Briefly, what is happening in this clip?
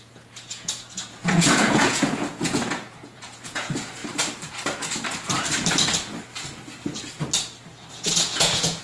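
Icelandic Sheepdog puppies play-fighting: irregular whines and yips, with paws scrabbling on a blanket and puppy pads.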